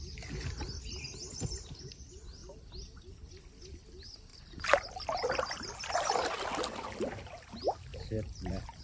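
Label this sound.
bird, water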